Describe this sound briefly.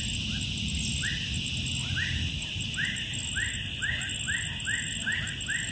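Evening chorus of insects and small animals: a steady high-pitched insect drone.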